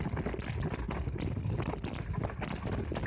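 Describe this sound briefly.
Constant rattling, knocking and wind rush on a mountain bike's camera while it rides over a rough, stony dirt trail, jolts coming through as a dense stream of small knocks.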